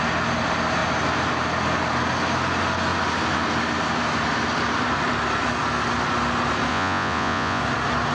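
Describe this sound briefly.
Diesel engines of AEC Mercury dump trucks running steadily as the loaded trucks drive across rough, muddy ground, the engine note shifting a few times.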